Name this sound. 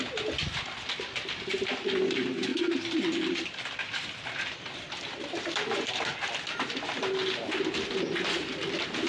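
pigeon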